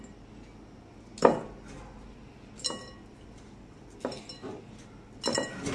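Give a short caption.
Kitchen dishes and utensils clinking and clattering: an uneven run of knocks and clinks, some ringing briefly.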